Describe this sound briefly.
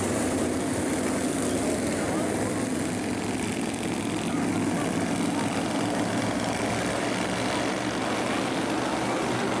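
A pack of Bandolero race cars with small single-cylinder Briggs & Stratton engines racing around a paved oval. It is a loud, steady mix of engine drone.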